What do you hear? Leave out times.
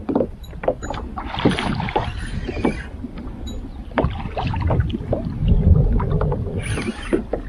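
Hooked peacock bass thrashing at the surface beside a kayak.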